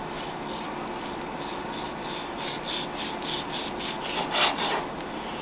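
Chef's knife sawing through a thick steak with a charred crust on a wooden cutting board: quick back-and-forth rasping strokes, several a second, with one louder stroke about four and a half seconds in.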